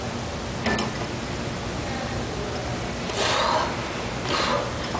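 A person breathing hard in short, sharp breaths between barbell back squat reps, twice in the latter half. A single sharp click about a second in.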